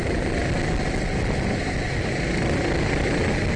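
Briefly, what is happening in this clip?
Kart engine heard close up from an onboard camera, loud and continuous, its pitch rising and falling as the kart accelerates and lifts off through the corners, over a dense rush of wind noise on the microphone.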